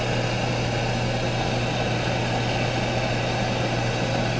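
Hand-held propane torch burning with a steady hiss while its flame heats a copper pipe joint for soldering.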